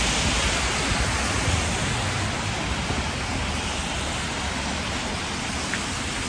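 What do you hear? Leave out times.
Wet city street ambience: a steady hiss that swells now and then as cars pass on wet road, over a low, unsteady rumble of wind on the microphone.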